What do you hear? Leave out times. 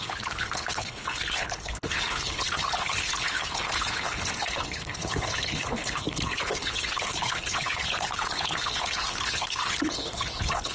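Water trickling from a garden hose into a plastic basin and splashing as hands wash tomatoes, onions and cucumbers in it: a steady patter of small splashes and drips.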